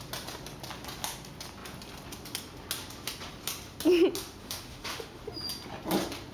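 A small dog's booted paws tapping and scuffing on a tile floor as it walks, an irregular patter of clicks. A short voiced sound about three and a half seconds in is the loudest moment.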